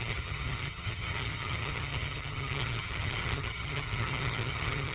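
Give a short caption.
Steady wind rush and engine and road noise of a motorcycle cruising on the highway, picked up by a camera mounted on the bike.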